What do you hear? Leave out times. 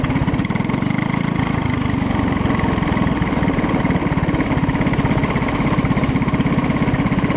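Racing kart engine heard from on board the kart, running continuously as the kart drives down the pit lane and onto the track.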